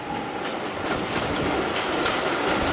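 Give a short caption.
A train's coaches running along the track, heard from an open coach window: a steady rumble with the clickety-clack of wheels over rail joints.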